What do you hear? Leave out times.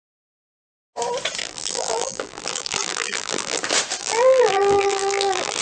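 Wrapping paper crackling and tearing.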